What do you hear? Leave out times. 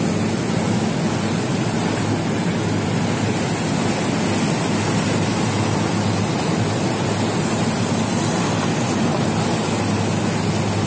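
Steady rushing noise of wind and choppy sea, with a low, even hum underneath.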